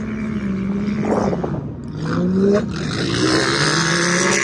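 Off-road race vehicles' engines revving as they drive past on the dirt course, the pitch climbing twice as they accelerate. The sound is loudest near the end as they come closest.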